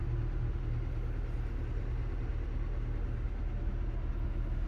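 Kobelco SK200-10 excavator's Hino four-cylinder diesel engine running steadily, heard from inside the operator's cab.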